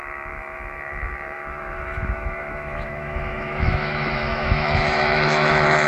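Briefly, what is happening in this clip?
Honda Cub 90's small single-cylinder four-stroke engine running steadily as the bike approaches, growing louder all the way.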